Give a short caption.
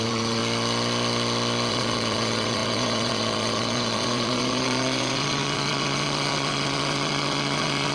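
Portable fire pump's engine running hard, driving water through the hoses to the two nozzles.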